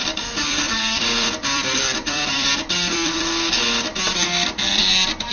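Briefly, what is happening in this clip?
Two 3.5-inch floppy drives' head stepper motors, driven by an Arduino, buzzing out a fast thrash-metal riff as a quick run of stepped pitched notes.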